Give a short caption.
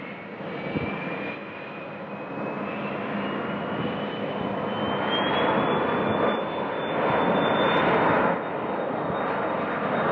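Twin-engine business jet's rear-mounted turbofans spooling up for takeoff.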